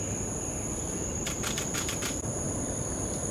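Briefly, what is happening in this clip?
Steady high-pitched drone of forest insects, two pitches held without a break. A few sharp clicks cut through it.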